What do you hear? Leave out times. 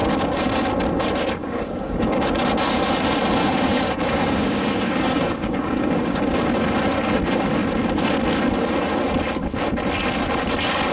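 A motorboat's engine running steadily, with wind buffeting the microphone.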